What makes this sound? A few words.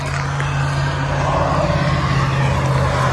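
vehicle engine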